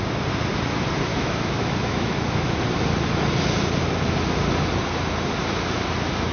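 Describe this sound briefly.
Ocean surf breaking and washing over rocks.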